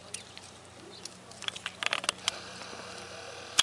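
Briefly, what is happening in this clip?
A cat chewing and biting on garden plant stems, with crackling of dry twigs and mulch under it.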